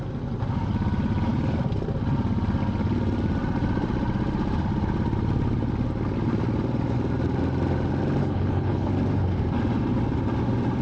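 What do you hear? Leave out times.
Motorcycle engine running steadily under load while riding up a winding hill road.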